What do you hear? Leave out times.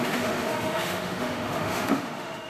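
Twin-shaft scrap shredder tearing up a refrigerator: continuous grinding and crunching of sheet metal and foam insulation between the cutter discs.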